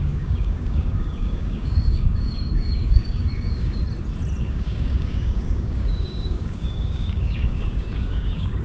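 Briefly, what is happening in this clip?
Wild songbirds chirping and trilling in short phrases over a steady low outdoor rumble.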